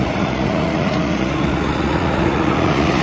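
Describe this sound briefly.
Caterpillar E200B hydraulic excavator's diesel engine running steadily under working load.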